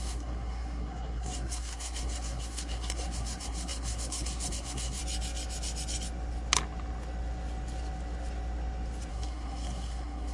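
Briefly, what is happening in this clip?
Small brush scrubbed rapidly back and forth over a metal plate, a continuous rasping scrub.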